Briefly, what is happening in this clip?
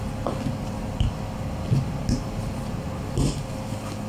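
Plastic bench scraper cutting pandesal dough on a mat: a handful of scattered taps and knocks as the scraper strikes the surface.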